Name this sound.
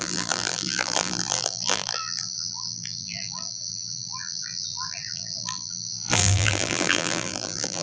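rifle shot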